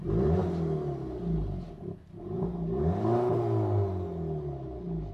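Volkswagen Tiguan 2.0-litre turbo engine revved twice through its modified exhaust, which has the resonator removed; the pitch rises and falls with each rev.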